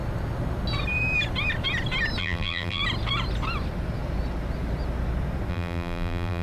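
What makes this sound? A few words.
bird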